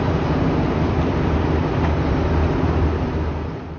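Road and engine noise inside a moving vehicle's cabin: a steady low rumble with a hiss of road noise, fading out over the last second.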